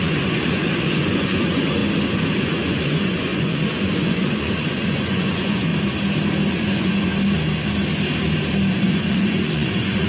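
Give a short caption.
Norfolk Southern freight train's covered hoppers and tank cars rolling past, a steady low rumble of steel wheels on the rails.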